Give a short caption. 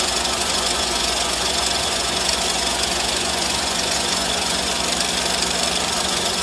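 Film projector running: a steady mechanical clatter over a constant electrical hum.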